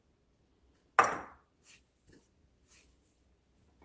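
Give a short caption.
A few sharp knocks as a bowl of flour is set down and handled on a glass-top stove.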